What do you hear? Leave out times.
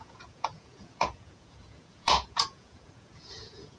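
Clicks of a CR2032 coin cell being pushed into its motherboard battery holder with a screwdriver: a few faint ticks.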